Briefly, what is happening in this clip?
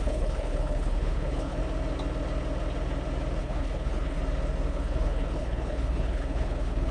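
Tractor engine running steadily, with the front loader at work.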